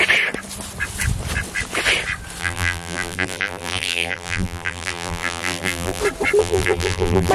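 Ducks quacking in a quick run of short calls, about three a second, with a few louder quacks among them; near the end a rooster starts to crow.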